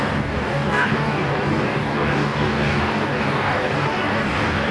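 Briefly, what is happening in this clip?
Boeing 767-300 jet engines running steadily as the airliner taxis and lines up on the runway: a loud, even jet noise with low steady droning tones.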